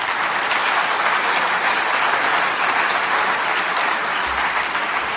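Audience applauding steadily, the clapping slowly dying down near the end.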